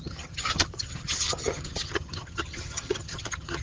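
Irregular small clicks, crackles and rustling of people eating sea urchins by hand, the spiny shells knocking and scraping as the roe is scooped out, with chewing and mouth sounds.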